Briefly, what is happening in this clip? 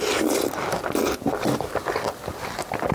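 Close-miked eating of a yellow-rinded half-moon watermelon: wet biting, crunching and chewing of the juicy red flesh, a steady run of small wet crackles with several louder bites now and then.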